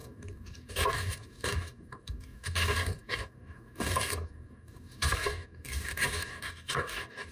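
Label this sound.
knife chopping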